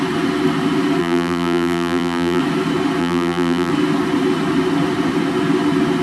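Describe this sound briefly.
Steady whirring hum of a running kitchen appliance, unchanging throughout.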